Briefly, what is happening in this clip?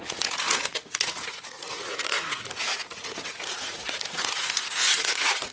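Latex modelling balloon being twisted and handled.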